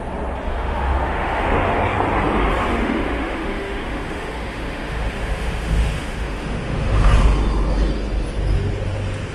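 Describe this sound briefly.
Street traffic.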